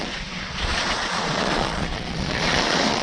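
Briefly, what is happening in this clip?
Skis hissing and scraping over sun-cupped spring snow.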